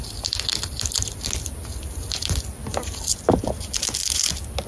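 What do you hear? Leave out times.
Chipmunk gnawing and tearing open a peanut shell.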